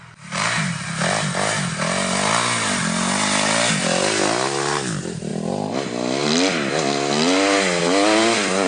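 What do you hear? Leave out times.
Kawasaki KX250F's single-cylinder four-stroke engine, breathing through an FMF Megabomb header and RCT 4.1 exhaust, revved hard again and again, its pitch climbing and dropping as the throttle opens and shuts.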